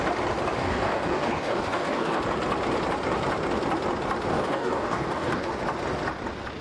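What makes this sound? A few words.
tractor engine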